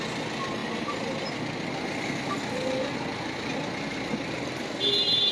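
Steady engine and road noise of a slow-moving vehicle, then a loud, high-pitched horn sounds a little after four and a half seconds in.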